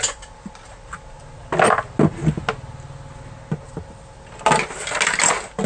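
Clatter and knocks of mixer grinder parts being handled on a workbench while the plastic body is refitted: a few scattered sharp knocks, bunched about two seconds in and again about five seconds in.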